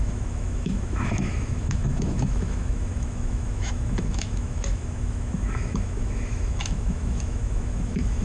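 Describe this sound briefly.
Electrical tape being pulled tight and wrapped around a swollen LiPo battery clamped in a vise: scattered clicks and handling knocks.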